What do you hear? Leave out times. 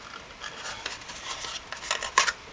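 Folded cardstock being handled and pressed between the fingers: faint, scattered rustles and crinkles of stiff paper.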